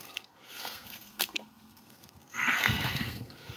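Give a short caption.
Footsteps crunching through leaf litter and twigs on a pond bank, with a few sharp snaps.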